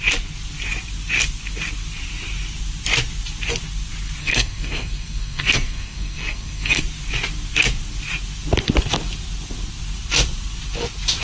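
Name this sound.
belt drive pulleys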